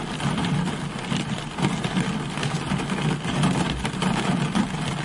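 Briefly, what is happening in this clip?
Steady rain falling on a car, a dense, even patter of drops with a low drumming undertone.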